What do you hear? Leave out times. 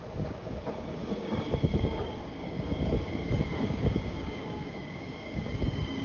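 A Siemens Desiro ML electric multiple unit (SNCB AM08) passing close by: a steady rumble of wheels on rail, broken by irregular clacks over the rail joints.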